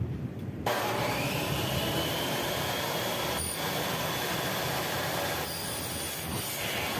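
Electric miter saw starting about half a second in with a rising whine and cutting through an aluminum frame section, then winding down with a falling whine near the end.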